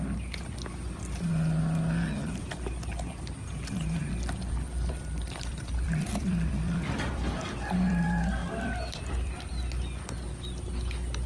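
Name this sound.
cat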